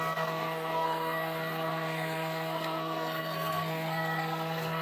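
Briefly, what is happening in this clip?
Leaf blower running steadily at high speed, blowing leaves and grass clippings along a concrete path, with an unchanging engine pitch.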